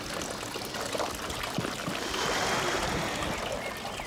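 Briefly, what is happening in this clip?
Water trickling from a concrete spring fountain, with scattered light knocks and handling sounds.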